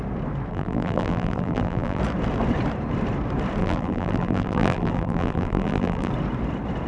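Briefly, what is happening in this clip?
Car driving on a mountain forest road, picked up by a dash camera: a steady engine and tyre rumble with many short clicks and knocks from the road surface.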